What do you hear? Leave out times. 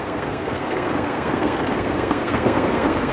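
Heavy rain as a loud steady hiss.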